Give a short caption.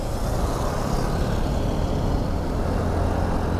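Yamaha MT-15 motorcycle's single-cylinder engine running steadily on the move, a low drone under a broad rush of wind noise.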